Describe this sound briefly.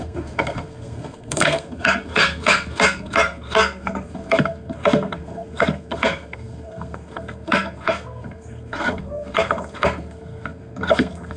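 Chef's knife chopping raw potatoes into cubes on a wooden cutting board.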